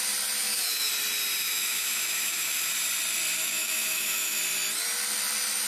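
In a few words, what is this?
belt sander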